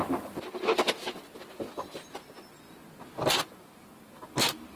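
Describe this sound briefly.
Centre punch marking hole centres in a sheet-metal panel.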